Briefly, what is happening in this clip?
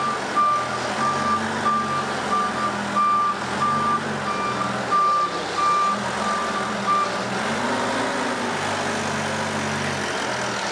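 Manitou telehandler's diesel engine running and revving up and down as the machine manoeuvres.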